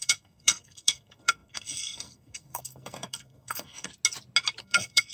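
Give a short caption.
Metal spoon scraping and clinking against a plate while eating: an irregular run of quick taps and short scrapes.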